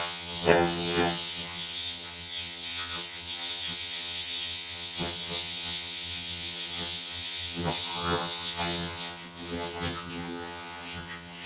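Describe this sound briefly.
Kitchen tap running steadily into a sink, with a few knocks and clatters.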